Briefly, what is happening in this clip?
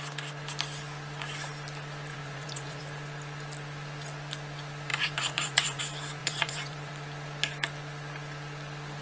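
Wooden spoon scraping and clicking against a wooden bowl as yogurt is scooped out.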